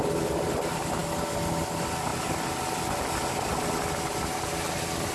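Outboard motor running steadily, a continuous engine hum with a low rumble, pushing a small aluminium fishing boat along.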